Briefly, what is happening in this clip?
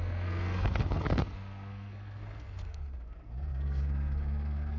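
Nissan 240SX's four-cylinder engine running under way, heard from inside the cabin; the engine is blown and losing power, which the driver takes for something bent inside.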